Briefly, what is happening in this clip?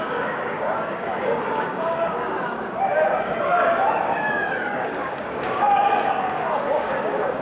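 Crowd of spectators in a large hall, many voices talking and calling out over one another at a steady level, with a few louder shouts standing out.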